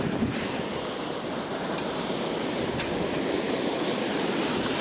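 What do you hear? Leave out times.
Storm wind and rain making a steady, dense rush of noise.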